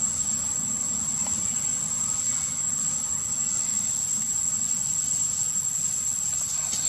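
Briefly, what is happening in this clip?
A steady, high-pitched insect drone on one unbroken note, over a low rumble.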